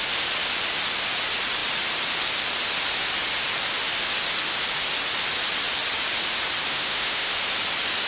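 Analog television static: a steady, even hiss of white noise that does not change.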